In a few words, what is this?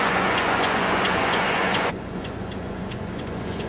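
turn signal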